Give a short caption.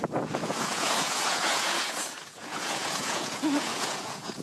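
Skis hissing and scraping over snow, with wind rushing on the microphone, swelling and fading with each turn and dropping briefly several times.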